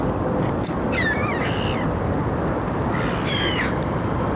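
Gulls calling: three rounds of high, harsh calls over a steady outdoor hiss, with a single sharp click about half a second in.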